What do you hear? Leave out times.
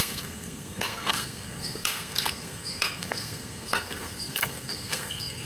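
Large knife chopping raw duck meat on a wooden log-stump chopping block.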